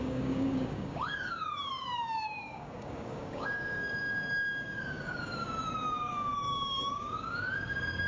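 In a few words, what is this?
police siren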